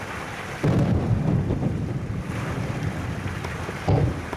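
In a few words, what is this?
fireworks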